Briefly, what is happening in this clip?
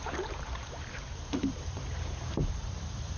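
Kayak paddling.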